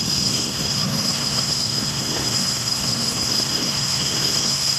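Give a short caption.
Erickson S-64 Aircrane's twin turboshaft engines whining steadily.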